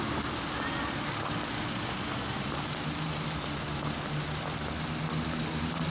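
Road traffic: cars driving past, a steady wash of engine and tyre noise with a low engine hum underneath.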